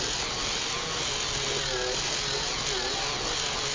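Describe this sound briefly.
K'nex toy car's small motor and plastic gears whirring steadily, the pitch wavering up and down as it runs.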